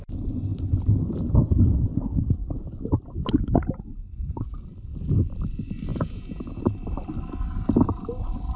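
Muffled underwater sound of the sea heard through a submerged camera: low rumbling and gurgling water with scattered knocks and clicks. From about five and a half seconds in, faint steady tones join it.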